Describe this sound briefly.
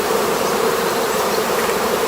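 Honeybees buzzing around an opened hive, a dense steady hum.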